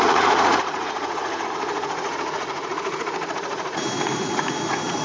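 Robinson R66 helicopter flying low, its rotor beating in a rapid, even pulse over the engine noise. The level drops about a second in, and a steady high tone comes in about four seconds in.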